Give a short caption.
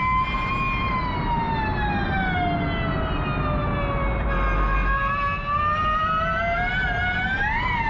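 Electric drivetrain of a Tesla-powered race car whining loudly in the cabin, the pitch falling as the car slows for corners and climbing as it accelerates.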